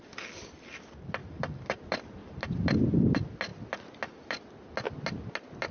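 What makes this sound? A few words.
axe chopping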